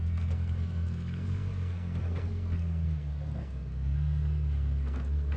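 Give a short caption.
Four-door Jeep Wrangler's engine running at low revs as it crawls up a muddy, snowy trail, its note dipping and rising slightly a few times. A few sharp clicks and knocks sound over it.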